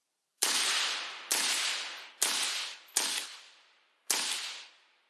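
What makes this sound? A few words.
rifle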